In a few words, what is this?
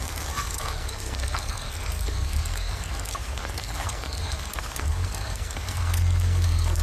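bird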